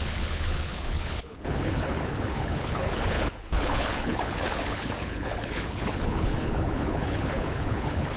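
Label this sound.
rain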